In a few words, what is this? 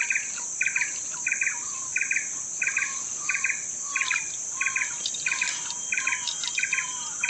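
insects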